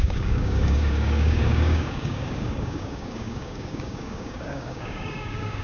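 Motorcycle on the move, with steady road and wind noise on the microphone. A loud low rumble drops away about one and a half seconds in, and a brief pitched tone sounds near the end.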